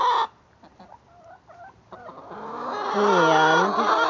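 Backyard laying hens calling: a long drawn-out call breaks off about half a second in, a few faint clucks follow, and another long drawn-out call swells from about two seconds in, dipping and wavering in pitch.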